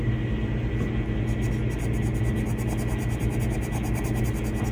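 Colored pencil scratching on paper in quick, rapid strokes, over a steady low hum.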